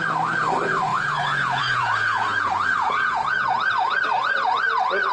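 Police car siren in a fast yelp, its pitch sweeping up and down about three times a second.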